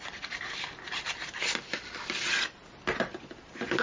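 A small cardboard colored-pencil box being opened by hand: a run of rubbing and scraping as the end flap is worked open and the pencils inside shift, lasting about two and a half seconds, then a couple of light clicks.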